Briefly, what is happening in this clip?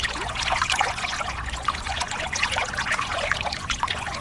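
Shallow, rocky stream running over stones: a steady, even splashing and trickling of water.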